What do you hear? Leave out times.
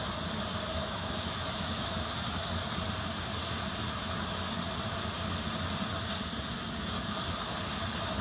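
Steady vehicle engine and road noise heard from a vehicle on the move.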